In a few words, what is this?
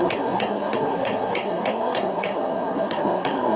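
hammer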